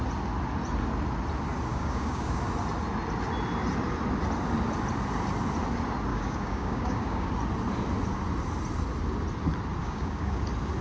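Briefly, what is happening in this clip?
Double-decker bus idling at a stop, its engine running with a steady low hum under general street traffic noise.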